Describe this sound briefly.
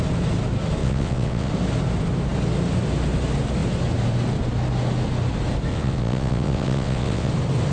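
Kart engine running at racing speed, recorded onboard, its pitch shifting a little as the kart goes through the laps, with wind buffeting the microphone.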